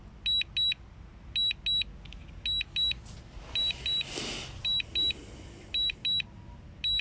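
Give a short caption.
DJI Mini 2 return-to-home alert.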